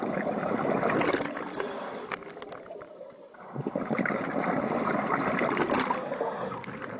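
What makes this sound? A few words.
scuba bubbles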